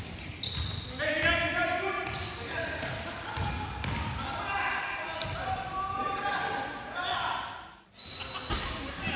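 A basketball bouncing on a hardwood gym floor, with players' voices calling out and short sneaker squeaks, all echoing in a large gymnasium. The sound dips briefly near the end.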